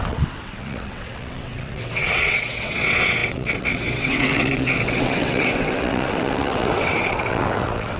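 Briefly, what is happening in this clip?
Wind buffeting the microphone over small waves.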